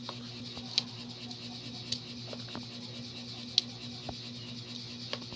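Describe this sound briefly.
White corn kernels being shelled off the cob by hand and dropping into a plastic basin: scattered, irregular clicks and taps.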